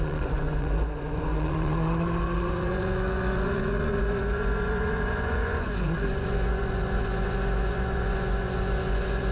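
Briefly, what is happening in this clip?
Sport motorcycle engine under hard track riding, the revs rising and falling with the throttle.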